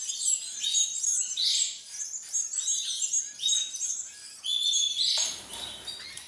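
Canary nestlings about 20 days old giving repeated high begging chirps, one or two a second, for the hen canary. About five and a half seconds in there is a burst of rustling noise as the hen leaves the feeder.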